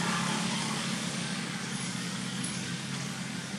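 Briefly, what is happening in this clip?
A steady engine hum with hiss above it, slowly fading.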